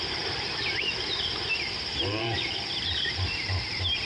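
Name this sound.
wildlife chorus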